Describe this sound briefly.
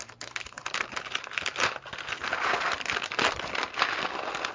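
Coffee beans rattling as they are poured from a bag into the plastic hopper of a Solis Scala Plus burr grinder.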